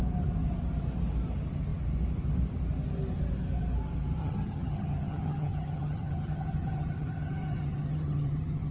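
Toronto subway train slowing to a stop at a station platform: a steady rumble of wheels and running gear with faint, drawn-out squeals from wheels and brakes as it brakes.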